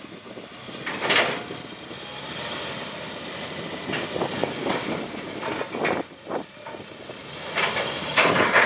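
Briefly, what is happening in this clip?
Hitachi tracked excavator's diesel engine running under load while its bucket tears at a large tree stump, with a string of loud sharp cracks and spells of dense crackling as roots and wood break.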